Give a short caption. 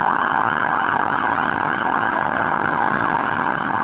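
Fire truck sirens.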